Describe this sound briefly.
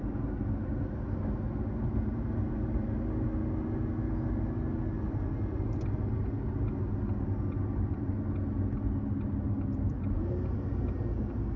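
2003 Aston Martin Vanquish's 5.9-litre V12 engine heard from inside the cabin while driving.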